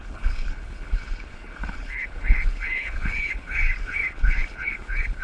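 Goose honking: short, evenly spaced honks, about two to three a second, starting about one and a half seconds in and running on.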